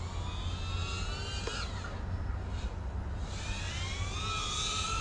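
FPV quadcopter's brushless motors and propellers whining, rising in pitch as the throttle is pushed up. The whine climbs for about two seconds and breaks off sharply, then climbs again from about three and a half seconds in, over a steady low rumble.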